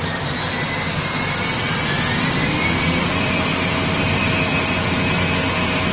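Airbus A320 full flight simulator's jet engine sound at takeoff thrust during the takeoff roll: a steady rumble and hiss with faint whines rising in pitch, slowly getting louder.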